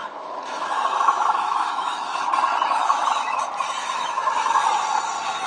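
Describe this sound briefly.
Recorded Class 37 diesel engine sound, modelled on the English Electric 12CSVT, played by a DCC sound decoder through the model locomotive's small speaker.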